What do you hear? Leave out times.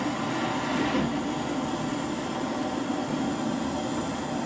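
Gas blowtorch flame roaring steadily while it heats the rusted joint of a cleaver head. It cuts off suddenly.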